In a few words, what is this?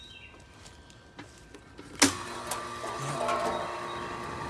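AC compressor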